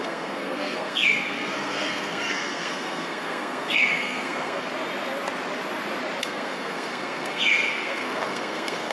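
Three short high calls, each sliding down in pitch, about three seconds apart, over a steady background hiss. A single sharp click comes about two-thirds of the way through.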